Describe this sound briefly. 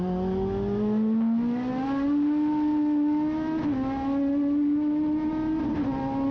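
Toyota AE86 race car's four-cylinder 4A-G engine running hard on track.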